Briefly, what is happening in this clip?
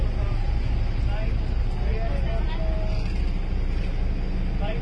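Steady low engine and road rumble inside a sleeper bus cabin.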